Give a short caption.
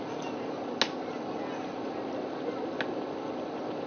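Galunggong fish simmering in adobo sauce in a pan.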